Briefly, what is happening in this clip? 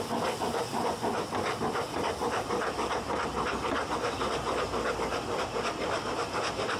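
Narrow-gauge steam locomotive pulling a train away.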